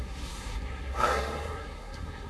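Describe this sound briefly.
A man's wordless breathing: a quick breath in.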